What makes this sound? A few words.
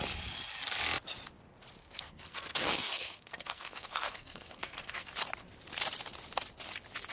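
hammer drill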